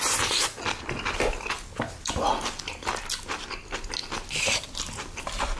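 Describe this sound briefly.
Whole napa cabbage kimchi being torn apart into long strips by gloved hands, heard close as a dense run of short wet, crisp crackles and rips. The kimchi is fresh and very crunchy.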